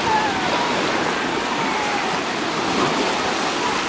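Sea surf washing steadily in the shallows.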